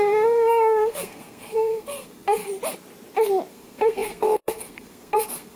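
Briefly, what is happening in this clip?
Newborn baby crying.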